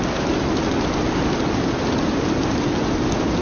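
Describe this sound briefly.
Steady, even rushing noise of a winter-storm ambience track, with faint scattered ticks throughout.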